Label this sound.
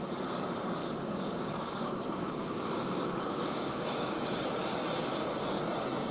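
gas burner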